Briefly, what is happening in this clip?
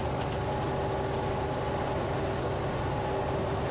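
Inside a semi-truck cab at highway speed: the steady drone of the diesel engine and road noise, with two faint clicks.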